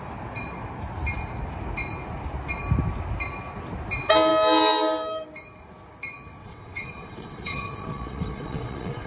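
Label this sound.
train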